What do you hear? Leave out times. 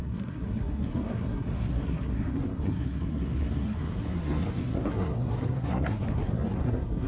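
Wind buffeting the microphone of a camera moving along a gravel road, over the crunch and rattle of tyres rolling on loose gravel.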